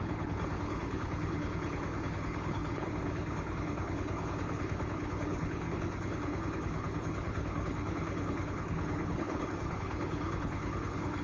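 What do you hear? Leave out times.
Small household rice-milling machine running steadily under load while milling paddy fed from its hopper: an even, unchanging machine hum.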